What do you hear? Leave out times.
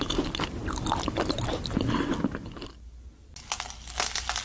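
Close-miked eating of macarons: biting into the crisp shells and chewing the soft, filled centres. The first part is a steady, dense run of chewing.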